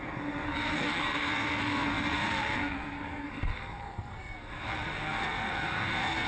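Airflow rushing over the microphone during a paraglider flight, swelling and easing in gusts. A single sharp knock comes about three and a half seconds in.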